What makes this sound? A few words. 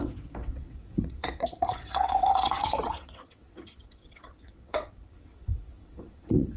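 pouring liquid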